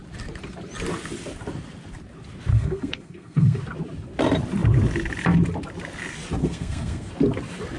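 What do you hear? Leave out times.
Irregular knocks, taps and thumps on a fiberglass boat deck as a freshly landed black rockfish flops about and fishing gear is handled, over a low background haze.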